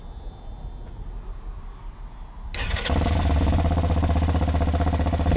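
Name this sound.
motorcycle engine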